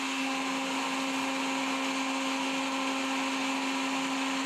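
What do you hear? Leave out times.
Sayona countertop juicer-blender motor running steadily, blending egg, salt and lemon juice for homemade mayonnaise.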